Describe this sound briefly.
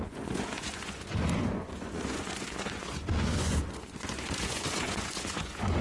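Hands scooping, squeezing and dropping crushed gym chalk powder, a soft crunching of small chalk lumps mixed with the hiss of falling powder.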